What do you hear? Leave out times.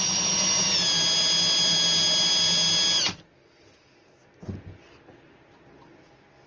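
Cordless drill drilling out a screw seized by rust in a corroded aluminium CPU heat sink.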